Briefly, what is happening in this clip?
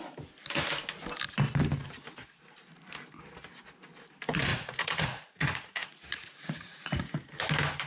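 Irregular knocks, clicks and scraping as a wooden-handled flat blade is worked into the parting line between the halves of a composite wing mould, prying them apart.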